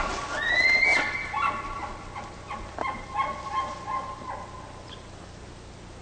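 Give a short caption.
Bull elk bugling: a note that climbs into a high, held whistle.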